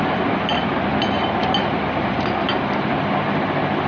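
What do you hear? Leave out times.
Metal spoon clinking against a glass bowl.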